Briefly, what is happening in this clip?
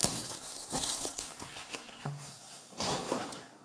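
Plastic wrapping on a sealed trading card box crinkling and tearing as the box is unwrapped and opened, with small irregular clicks of the cardboard being handled.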